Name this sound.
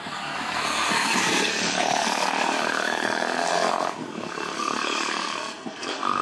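jet engine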